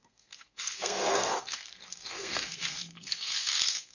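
Clear plastic packaging crinkling and rustling as it is handled, starting about half a second in after a near-silent moment.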